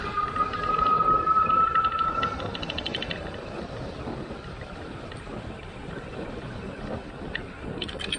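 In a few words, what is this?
e-bike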